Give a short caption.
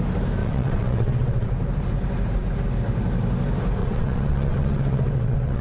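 Semi truck's diesel engine running steadily under load, heard from inside the cab, with road and wind noise over it. The engine note shifts up and down a few times as the truck drives on.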